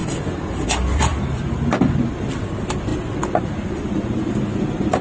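Large knife knocking against a wooden log chopping block while a rusty jobfish is cut up: a handful of sharp, separate knocks at uneven gaps, over steady low background noise.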